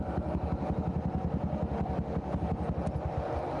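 Motorcycle engine idling steadily with a fast, even pulsing beat.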